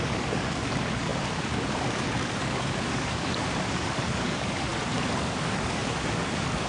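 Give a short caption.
Scottish Highland burn flowing steadily, a constant rush of water.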